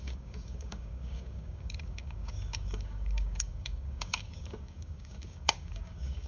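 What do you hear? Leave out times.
Scattered clicks and taps from the plastic and metal housing of a Wahl Detailer hair trimmer being handled and fitted together by hand, over a low handling rumble.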